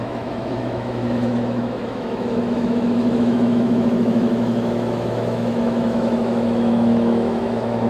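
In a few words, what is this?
port machinery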